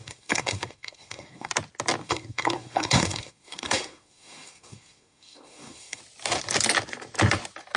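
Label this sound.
chicken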